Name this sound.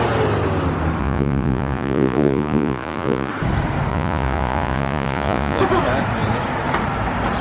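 traffic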